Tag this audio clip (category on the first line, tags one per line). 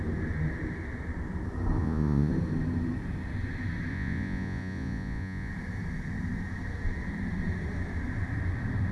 Soundscapes > Nature
alice-holt-forest
field-recording
modified-soundscape
natural-soundscape
nature
raspberry-pi
soundscape